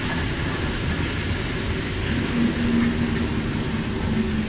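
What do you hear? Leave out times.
Metro train running, a steady rumble heard from inside the carriage.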